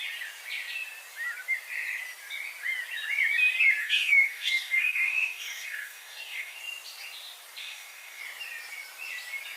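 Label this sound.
bird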